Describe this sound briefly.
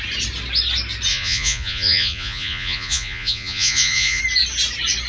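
A flock of small aviary finches chirping busily: many short, high calls overlapping without a break, with a low steady rumble underneath.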